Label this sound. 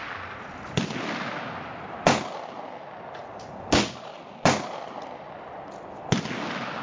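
gunshot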